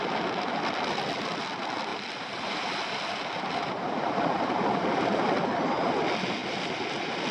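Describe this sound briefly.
Airflow rushing over the microphone of a paraglider in flight: a steady wind noise that swells and dips.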